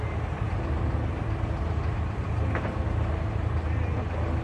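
Diesel engine of a wooden abra water taxi running with a steady low drone as the boat moves alongside the dock. A short knock sounds a little under three seconds in.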